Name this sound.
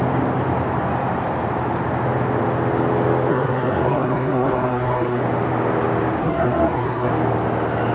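jet engine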